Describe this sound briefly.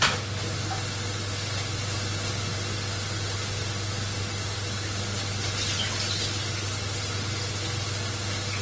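Bulgur being washed by hand in a plastic basin of water: soft swishing and splashing over a steady background hiss.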